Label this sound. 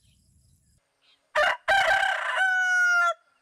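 rooster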